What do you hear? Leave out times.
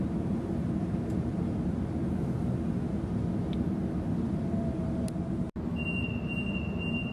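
Electric suburban passenger train running, a steady rumble heard from inside the carriage.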